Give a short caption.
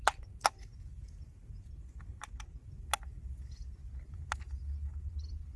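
Scattered sharp clicks and small taps of a tiny screwdriver and fingers on the plastic underside of a toy RC amphibious car as a chassis screw is worked, over a low rumble.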